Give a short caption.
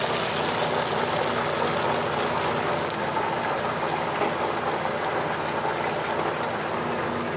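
Whole chickens frying in hot oil in an open pressure-fryer pot: steady sizzling and bubbling over a faint machine hum.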